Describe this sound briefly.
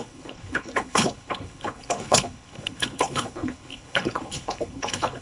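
LG WD-14370FD front-loading washing machine drum turning slowly in its load-distribution phase.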